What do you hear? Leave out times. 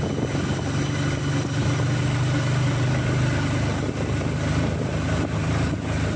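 Motorcycle engine running steadily while under way, a low even engine note with road and wind noise over it.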